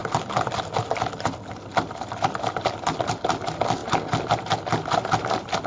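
A green whisk beating raw egg and grated cheese in a glass bowl, with rapid clicking strokes, several a second, as the whisk knocks against the glass.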